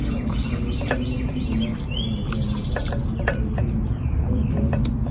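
Birds chirping outdoors over a steady low background rumble, with a couple of sharp clicks of a metal fork against a ceramic bowl, one about half a second in and one about three seconds in.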